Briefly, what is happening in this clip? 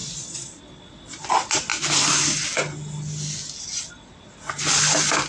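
A spoon digging into a glass jar of salt: gritty scraping and crunching of the salt, with light clinks against the glass, in several short bouts.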